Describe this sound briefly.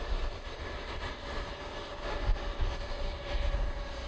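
Bombardier Global 7500's twin GE Passport turbofans running at taxi power as the jet rolls along the runway.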